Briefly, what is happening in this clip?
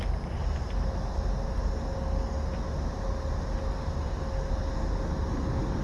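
Steady low outdoor rumble.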